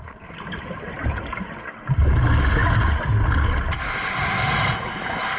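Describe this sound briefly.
Scuba diver breathing through a regulator underwater.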